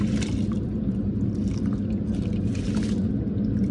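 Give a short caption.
Rice and water poured from a bowl into a pot of boiling water, splashing and bubbling in uneven bursts over a steady low hum.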